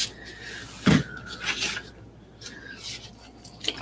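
Plastic paint squeeze bottle set down on the work table with one sharp knock about a second in, amid faint handling rustles and small clicks.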